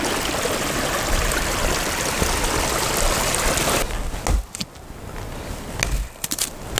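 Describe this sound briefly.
Short axe chopping into a fallen branch lying on snow.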